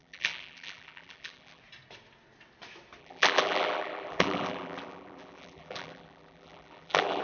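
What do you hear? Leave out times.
A series of sharp knocks and thuds.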